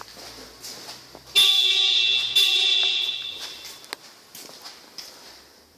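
A loud horn-like tone sounds twice, about a second apart, and fades out over the following second or so. A single sharp click follows.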